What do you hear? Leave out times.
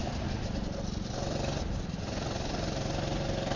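Go-kart engine running right by the microphone, its pitch climbing and falling as the throttle is opened and lifted through the corners.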